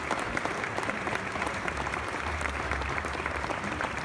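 Crowd applauding, many hands clapping in a steady dense patter.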